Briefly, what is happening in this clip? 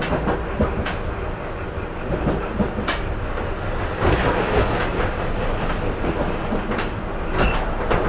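JR Kyushu 811 series electric train running, heard from inside the car: a steady rumble of wheels on the rails with scattered clacks over rail joints.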